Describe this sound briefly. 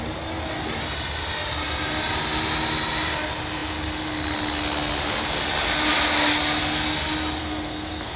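Align T-Rex 450 electric RC helicopter in flight: a steady high whine from its motor and drive with the rushing of the spinning rotor blades.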